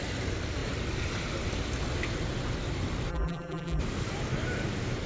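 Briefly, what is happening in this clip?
Steady road traffic noise, with no distinct events standing out.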